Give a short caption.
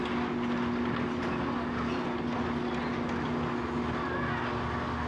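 Electric garage door opener raising the door.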